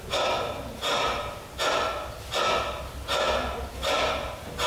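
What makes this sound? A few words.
breathing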